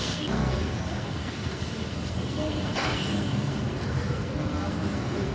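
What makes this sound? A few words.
brake spring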